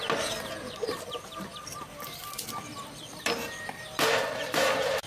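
A cleaver chops garlic on a wooden cutting board in a few heavy knocks: one just after the start, then three in quick succession near the end. Chickens cluck faintly in the background.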